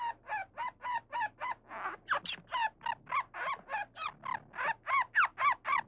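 Squirrel calling: a rapid, steady run of short barking chatter notes, about three to four a second, growing louder in the second half.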